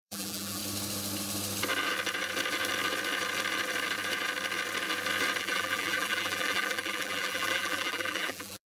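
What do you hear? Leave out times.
Small belt-driven watchmaker's lathe running under an electric motor on its first power-up, a steady hum with a higher whirr from the belt and headstock spindle.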